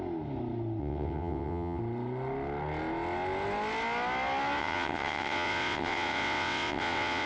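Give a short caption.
Kawasaki Ninja H2's supercharged 998 cc inline-four engine revving hard through the exhaust, its pitch climbing in long rises and falling back several times.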